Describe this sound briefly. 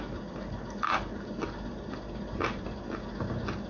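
Close-miked biting and chewing of a chunk of edible clay: sharp, crisp crunches come in scattered clusters, with quieter chewing in between.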